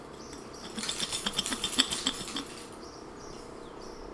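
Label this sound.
kitchenware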